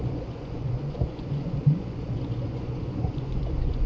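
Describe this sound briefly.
Underwater sound: a low, uneven rumble of moving water.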